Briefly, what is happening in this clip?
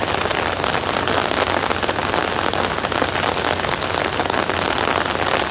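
Steady rain falling, a dense, unbroken patter of many small drop hits.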